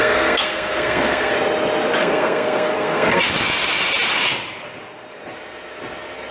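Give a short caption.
Matsuura MC-510VG CNC vertical machining center running under power, its table traversing.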